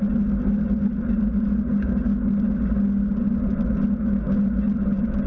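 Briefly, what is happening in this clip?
Steady rumble of wind and road noise from a bicycle ridden on asphalt, picked up by a handlebar-mounted camera.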